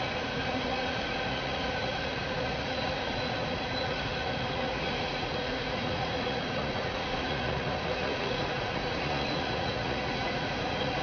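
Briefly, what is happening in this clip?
Empty coal cars of a long freight train rolling past on steel rails: a steady rumble with a continuous metallic squeal of several held high tones.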